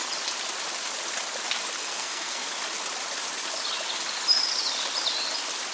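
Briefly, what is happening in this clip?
Steady rush of a small stream and waterfall, with short high bird chirps now and then.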